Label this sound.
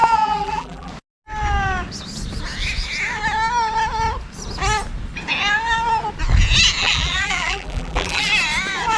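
cat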